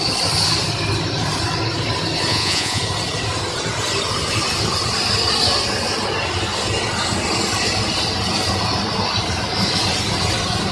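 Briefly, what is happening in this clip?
13-die aluminium rod breakdown wire drawing machine running, its drive and capstans giving a steady mechanical drone.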